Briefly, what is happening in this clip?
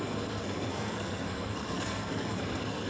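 Vehicle engine idling steadily, with a constant high whine over the low hum and a few sharp clicks and knocks scattered through.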